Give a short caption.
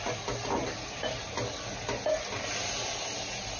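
Mutton, onions and tomatoes sizzling in oil in a pressure cooker pot while being stirred, the spatula scraping and tapping against the pot at irregular moments over a steady sizzle.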